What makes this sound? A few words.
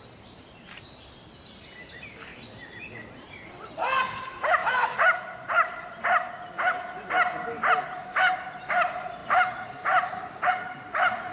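dog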